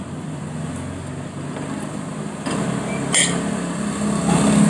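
Cutlery clinking once on a plate a little over three seconds in, over a steady low hum.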